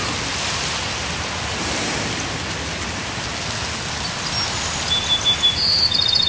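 Soft, steady rushing noise of a nature-ambience background, with a bird chirping in a quick high trill about four and a half to six seconds in.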